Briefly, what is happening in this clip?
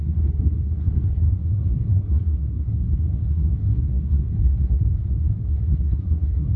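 Cabin noise of a Boeing 777-300ER on its take-off roll: the GE90-115B engines at take-off thrust and the landing gear rolling on the runway make a loud, steady, deep rumble.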